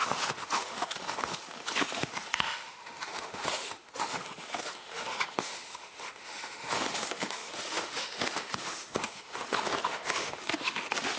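Paper and a cardboard shipping box being handled: close rustling and crinkling with many short knocks and taps, as the packed figure is lifted out of the box.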